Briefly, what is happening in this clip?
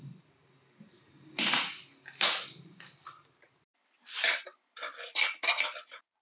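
Metal parts and hand tools clinking, clicking and scraping against a circular saw's aluminium housing as it is reassembled: a hex key, the arbor flange and the saw blade being fitted.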